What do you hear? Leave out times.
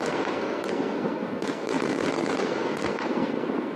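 Aerial firework shells bursting in an ongoing display.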